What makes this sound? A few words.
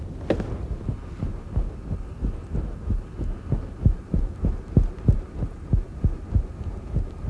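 fishing rod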